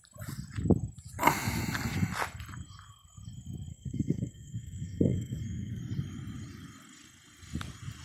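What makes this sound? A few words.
thunder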